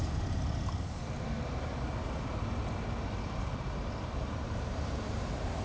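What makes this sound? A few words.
vehicle engines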